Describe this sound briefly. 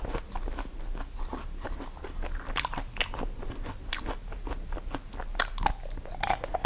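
Close-miked biting and crunching of frozen chocolate sweets.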